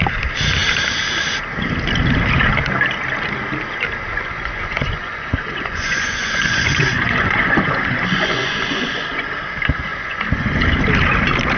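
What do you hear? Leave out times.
Underwater scuba breathing through a regulator.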